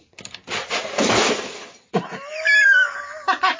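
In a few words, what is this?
Lego bricks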